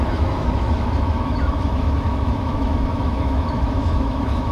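Chinese diesel air heater running steadily at a 3 Hz pump setting, its exhaust blowing out through a dirt-bike muffler held to the outlet. It makes an even rumble with no change, measuring about 67 dB at half a metre.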